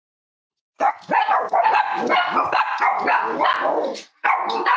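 Several Cavalier King Charles spaniels barking over one another in a dense, loud run of barks that cuts in abruptly about a second in, with a brief break near the end.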